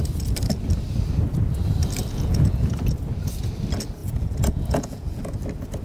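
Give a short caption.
Wind buffeting the microphone in a loud, gusty rumble, with a run of light metallic clicks and clinks from clamps and hand tools being worked against the hull planking.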